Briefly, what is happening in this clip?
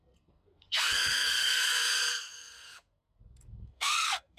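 Bosch GDS 250 LI 18 V cordless impact wrench test-run with no load after its brushed DC motor was replaced.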